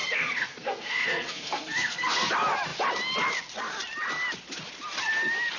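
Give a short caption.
A group of chimpanzees screaming and barking in a rapid, unbroken string of high calls that bend in pitch, with sharp knocks among them. These are the agitated calls of chimps attacking a leopard.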